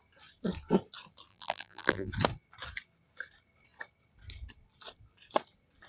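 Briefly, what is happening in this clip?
Irregular crunching and scuffing of footsteps on a dirt path, with the rubbing and knocking of a handheld phone, while walking small dogs on a leash.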